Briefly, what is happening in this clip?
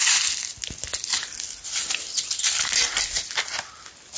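Dry twigs and leaf litter crunching and rustling as dry sticks are gathered by hand from the ground, with a few sharp snaps.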